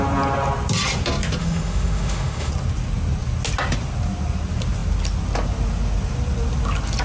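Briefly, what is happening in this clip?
Wire skimmer clinking against a stainless steel bowl and water splashing and dripping as boiled pomelo-peel pieces are tipped into ice water to crisp them.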